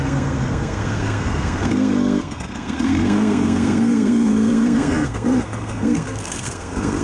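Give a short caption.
Dirt bike engine running as the bike is ridden along a trail.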